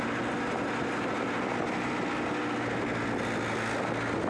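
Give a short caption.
Mahindra 575 tractor's four-cylinder diesel engine running at a steady, unchanging engine speed.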